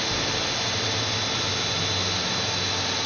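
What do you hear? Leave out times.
Steady hissing and humming of a running PVC hose extrusion line, from the extruder drive motors and the water sprays of the cooling trough, with a faint high whine over it.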